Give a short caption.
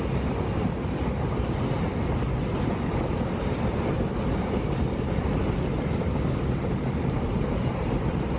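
Double-stack container wagons of a freight train rolling past close by: a steady, loud rumble of steel wheels on the rails that does not let up.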